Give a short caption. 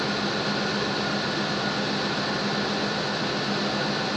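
Diesel-electric locomotive idling while standing still, a steady, unchanging drone with a low hum.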